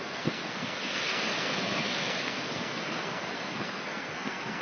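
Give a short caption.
Atlantic surf breaking and washing over a rocky shore ledge: a continuous rushing wash that swells several times as waves break against the rocks.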